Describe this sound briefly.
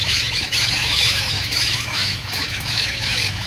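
Outdoor ambience of birds squawking and chirping over a steady high-pitched hiss, with a low steady hum underneath.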